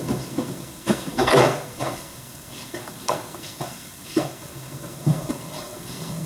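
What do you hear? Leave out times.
Skateboard on a concrete garage floor: the urethane wheels roll with a low rumble, broken several times by sharp clacks and slaps as the board pops, lands and hits the floor.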